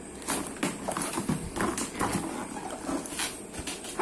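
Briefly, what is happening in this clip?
Cardboard Adidas shoe box handled and turned over in the hands: irregular light taps, rubs and scrapes of fingers on the cardboard.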